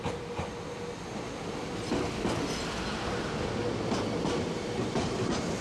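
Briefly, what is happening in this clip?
A Meitetsu Panorama Car electric train running past close by, its wheels clacking over the rail joints as car after car goes by.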